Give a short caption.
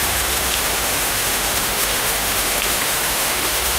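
Steady hiss of background noise, with a faint low hum and a few faint scattered clicks.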